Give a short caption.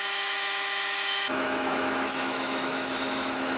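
Power tools cutting and shaping wood.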